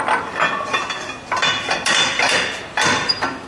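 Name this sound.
socket wrench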